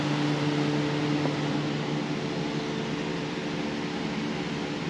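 Steady hum and rush of a large building's air-handling system, a few low steady tones under an even whoosh.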